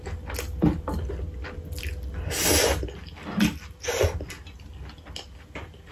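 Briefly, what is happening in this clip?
A person eating Samyang spicy instant noodles with chopsticks: wet slurping and chewing, with small clicks of the chopsticks against the bowl.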